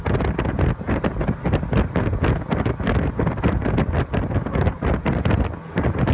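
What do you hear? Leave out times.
Wind buffeting the microphone aboard a speedboat running at speed, with the boat's engine and rushing water mixed in underneath.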